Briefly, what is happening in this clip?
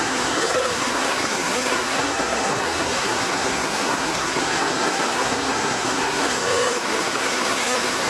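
Large flatbed UV printer running: steady machine noise.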